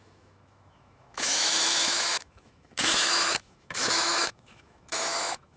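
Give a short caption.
Cordless drill running in four short bursts.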